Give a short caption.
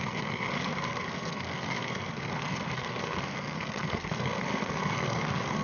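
Ground fountain firework burning with a steady rushing hiss and fine crackle.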